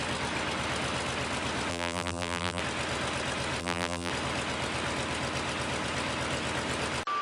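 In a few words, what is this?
diesel engine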